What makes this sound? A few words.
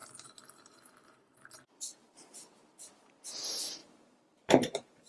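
pouring water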